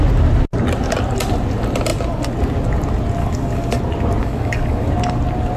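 Two cats eating wet food from a plate: quick, irregular wet clicks of licking and chewing.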